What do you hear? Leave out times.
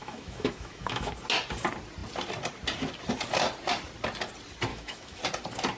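Irregular clicks, taps and knocks from power cables and plastic wire-tie clips being handled and pressed into place inside a metal desktop PC case.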